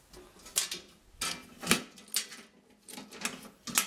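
A few separate clicks and knocks from hands handling a metal distribution board enclosure, its door being shut. The loudest knock comes about two seconds in and another near the end.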